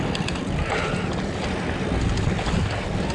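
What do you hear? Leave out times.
Wind buffeting the microphone over the rumble and rattle of a mountain bike riding a rough trail. Scattered sharp clicks run through it.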